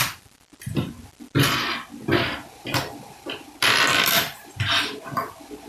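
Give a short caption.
Plastic K'nex rods and connectors clicking and rattling as they are handled and snapped together: scattered short clicks.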